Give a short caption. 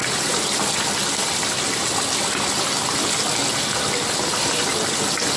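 Potato curry gravy bubbling at a steady boil in a pan on the stove, with a few light clicks scattered through it.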